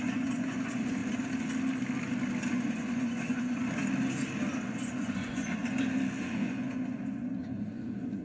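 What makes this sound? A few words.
motor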